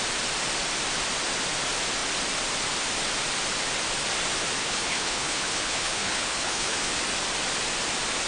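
Steady hiss, even and unchanging, with more energy in the highs: the amplified output noise of an MC4558 dual op amp in a gain-of-101 noise test circuit.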